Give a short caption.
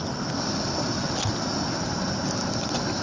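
A crab being cleaned with a knife: scattered sharp cracks and clicks of shell and blade, about eight in all, over a steady background hiss.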